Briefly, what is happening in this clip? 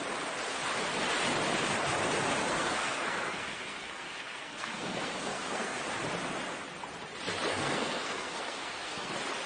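Small ocean waves breaking and washing up on a sandy beach, the surf swelling and falling away with each wave.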